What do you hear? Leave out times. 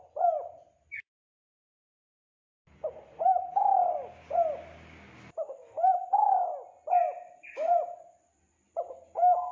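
Spotted dove cooing: about six phrases, each of four or five quick coos that rise and fall in pitch, with short pauses between phrases.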